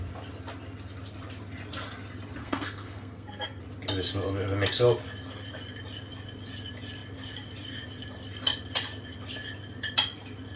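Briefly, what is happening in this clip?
Kitchen clatter: sharp knocks and clinks of utensils and crockery.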